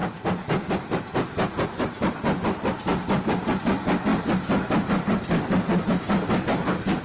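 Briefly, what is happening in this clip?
GWR 5600 class 0-6-2 tank engine No. 6695 pulling away with a train, its two inside cylinders chuffing exhaust steam.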